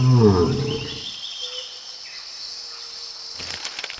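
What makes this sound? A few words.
lion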